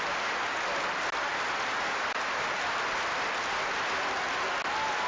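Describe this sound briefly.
Large concert-hall audience applauding steadily in a sustained ovation, with an unbroken wash of clapping.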